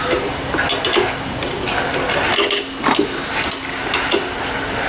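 Small metal clicks and taps from an Allen key working the screws of a fuel pressure regulator adapter, irregular and scattered, some in quick pairs.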